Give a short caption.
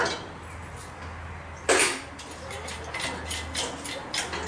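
Steel hoist chain clinking and rattling against metal as it is handled and hooked onto a pickup's rear bumper.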